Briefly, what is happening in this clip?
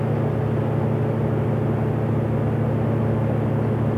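Steady low drone of a ship's machinery: an even hum with deep steady tones and a hiss above them, unchanging throughout.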